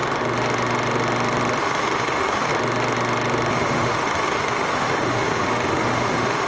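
Steady drone of an engine running, with a constant low hum.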